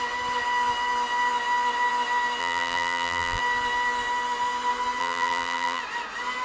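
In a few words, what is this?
electric motor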